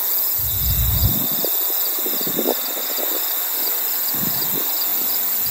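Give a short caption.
Insects chirping in a steady, high, pulsing chorus, with a couple of low gusty rumbles.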